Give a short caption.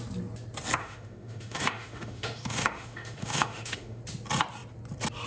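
Kitchen knife chopping an onion on a wooden cutting board.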